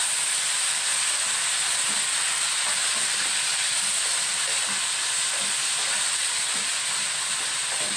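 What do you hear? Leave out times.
Peanuts and garlic frying in a pan: a low sizzle with a few sharp pops.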